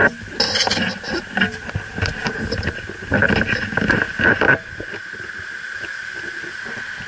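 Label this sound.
handling noise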